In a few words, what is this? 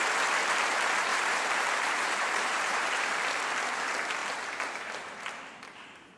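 audience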